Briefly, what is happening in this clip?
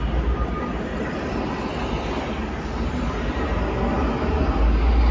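Low rumble of a car's engine and tyres, heard from inside the cabin as the car creeps forward slowly.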